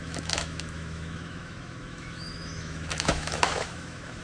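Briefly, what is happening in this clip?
Kubota L4060 tractor's diesel engine running steadily while a snag is winched over.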